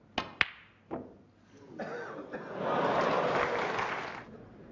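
Snooker balls struck on a match table: a sharp click of the cue on the cue ball, a louder click of ball on ball a moment later, and a softer knock about a second in. Then the audience applauds for about two and a half seconds.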